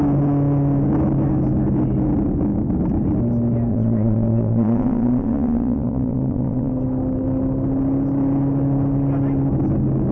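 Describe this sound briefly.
Ferrari 458's 4.5-litre V8 heard from inside the cabin.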